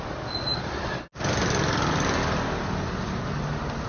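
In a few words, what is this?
vehicle engine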